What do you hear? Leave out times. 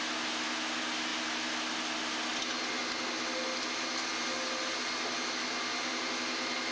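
Hydromat EPIC R/T 16-station CNC rotary transfer machine running in the cut on brass valve parts: a steady mechanical whir of tool spindles and machining with a constant hum and a higher whine.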